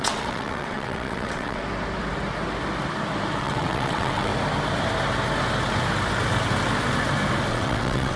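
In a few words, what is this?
truck engine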